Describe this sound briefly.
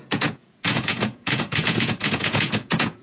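Manual typewriter typing in quick runs of keystroke clacks, broken by short pauses.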